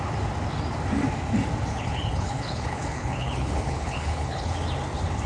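Outdoor ambience: a steady low rumble with a few short bird chirps in the middle.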